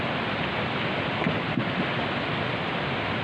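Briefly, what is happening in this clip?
Fast mountain stream rushing steadily over boulders and through rapids.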